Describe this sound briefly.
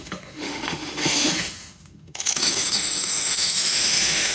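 A string of snack-handling sounds: crackling and clicking as the foil seal of a Pringles can is peeled.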